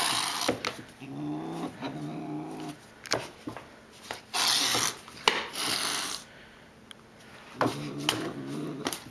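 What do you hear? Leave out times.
A calico cat and a Doberman puppy play-fighting.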